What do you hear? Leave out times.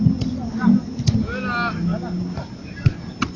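A football being kicked and caught in goalkeeper drills: repeated sharp thuds at irregular intervals.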